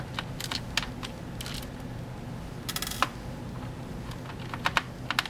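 Light clicks and taps of a small Phillips screwdriver working the hard-drive screws on a laptop's plastic underside, scattered and irregular, with a short scratchy rattle about two and a half seconds in.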